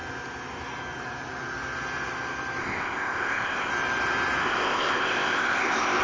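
Steady rushing hiss of the homemade wood gasifier system running, growing gradually louder.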